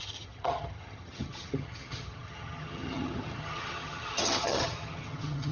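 Plastic kitchenware, a mixing bowl and a blender's chopper jar, being handled on a wooden worktop: a sharp knock about half a second in, a few light clicks, and a short clatter near the end, over a low steady hum.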